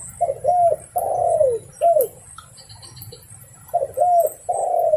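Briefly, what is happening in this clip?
Spotted dove (tekukur) cooing.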